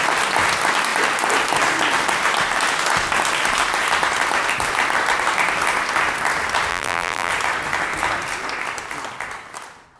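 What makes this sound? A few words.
applause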